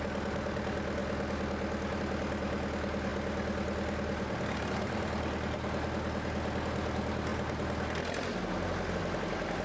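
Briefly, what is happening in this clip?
1955 Bucyrus-Erie 15-B cable shovel's engine idling steadily.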